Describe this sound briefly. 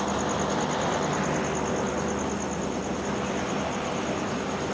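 An insect chirring steadily in rapid, even high-pitched pulses over a constant outdoor hiss.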